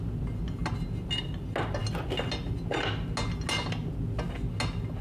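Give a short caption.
Metal wall-mount bracket arm and screw being handled and lined up on the back of a TV: light, irregular clinks and taps, about a dozen sharp ones, some louder than others.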